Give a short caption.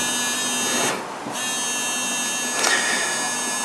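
Small phone vibration motor buzzing continuously in an opened phone with battery and charger connected, a fault sign of the phone not booting after a SIM card slot replacement.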